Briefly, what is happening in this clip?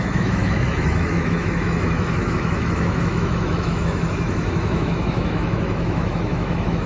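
Chevrolet Silverado pickup idling through an aftermarket exhaust with a large side-exit tip: a steady, even low rumble with no revving.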